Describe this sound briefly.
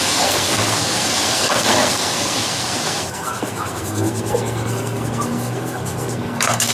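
Liquid poured into a cooking pot and running water, with a few light clinks and knocks.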